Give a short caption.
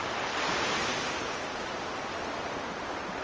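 Sea surf.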